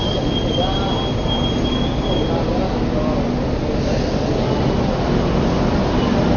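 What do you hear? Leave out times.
Hong Kong Light Rail vehicle running slowly on curved track.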